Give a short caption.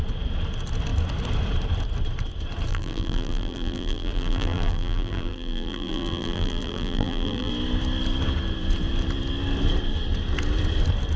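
Enduro dirt bike engine revving up and down as it is ridden along a rough track.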